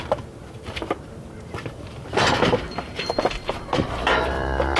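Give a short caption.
Cattle mooing.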